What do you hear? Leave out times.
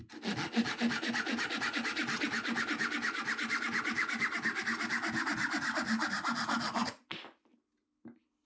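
A hand saw cutting through a wooden board in two long stretches of quick back-and-forth strokes.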